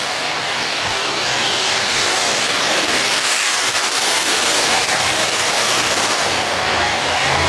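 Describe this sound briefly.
Street traffic on a wet road.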